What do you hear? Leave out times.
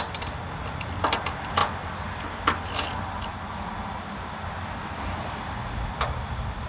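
Scattered metallic clinks and clanks of steel parts and tools being handled.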